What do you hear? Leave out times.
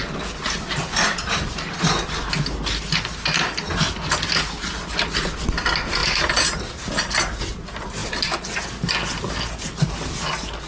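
Fattening calves licking rock salt and feed in their troughs: a dense, irregular rasping and clicking of rough tongues.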